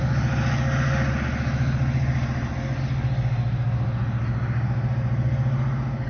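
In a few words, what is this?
diesel locomotive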